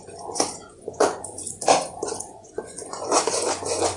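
Spoon stirring a thick green herb-and-curd marinade in a plastic bowl: wet squelching, with sharp taps of the spoon against the bowl about every half second in the first two seconds, then a busier run of squishing near the end.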